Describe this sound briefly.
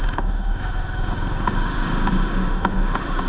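Honda 125 dirt bike engine running steadily as the bike is ridden along a dirt track, with frequent sharp clicks and rattles over it.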